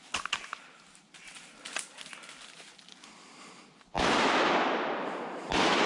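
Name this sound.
shotgun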